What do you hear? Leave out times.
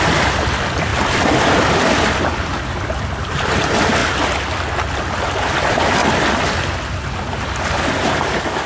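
Large waterfall rushing.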